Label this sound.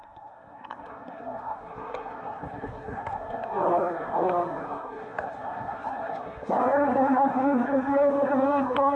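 slogan shouting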